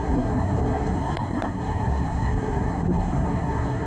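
Electric commuter train pulling away from the platform, a steady rumble of wheels on rail, with two sharp clicks close together about one and a half seconds in.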